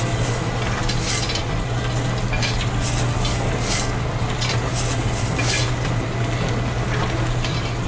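Small electric gear motor of a model wheat sieve humming steadily, with wheat grains rattling in short irregular bursts as they are scooped and shaken across the wire-mesh screen.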